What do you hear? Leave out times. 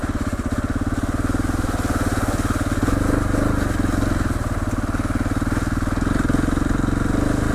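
Trail motorcycle engine running steadily at low revs as the bike rides along a muddy, rutted lane.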